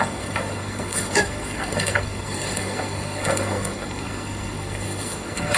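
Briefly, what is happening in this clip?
Scattered light knocks and clicks from a mini bike being rocked on its wooden lean rig with tie-wrapped shock units.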